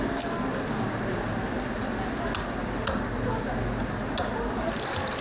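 Food-stall background noise with faint voices, broken by four sharp clicks about half a second, two and a half, three, and four and a half seconds in.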